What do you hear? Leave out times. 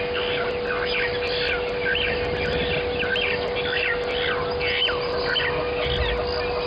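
Two fast, whinnying trills, typical of a little grebe.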